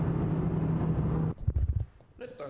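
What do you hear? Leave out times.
Car engine droning steadily with road noise, heard from inside the cabin while driving.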